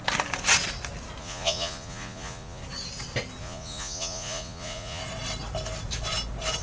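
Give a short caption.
Scattered metallic clinks and taps of a screwdriver working against a car's rear drum-brake backing plate and fittings during brake shoe fitting.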